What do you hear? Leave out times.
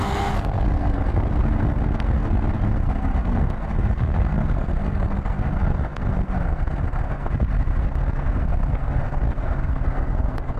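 Corvette V8 with its stock NPP exhaust, revs climbing under acceleration.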